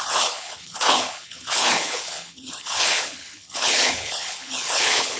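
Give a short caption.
Small plastic rake dragging through dry leaf litter, crunching in repeated short, irregular strokes.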